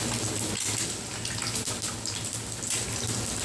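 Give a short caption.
Egg frying on a hot flat griddle.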